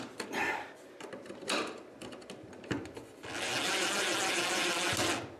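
Cordless drill/driver running in short bursts, driving the mounting screws of a plastic lampholder into a ceiling electrical box. The longest run, about a second and a half, comes near the end.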